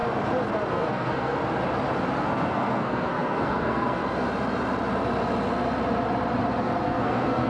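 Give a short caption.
Diesel engines of road-paving machinery, a motor grader and a dump truck, running steadily at close range, with people talking in the background.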